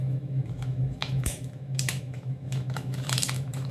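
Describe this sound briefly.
Wrapper of a small packet crinkling as it is handled and cut open with small scissors: a run of short, sharp rustles and clicks.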